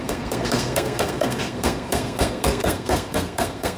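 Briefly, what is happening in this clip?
Rapid, even strikes of a hand tool on a hardened baked salt crust, cracking it open.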